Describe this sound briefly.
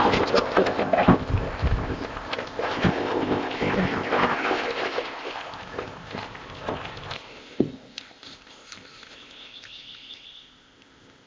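Rushing, splashing water as a kayak runs through a shallow riffle, with scattered knocks.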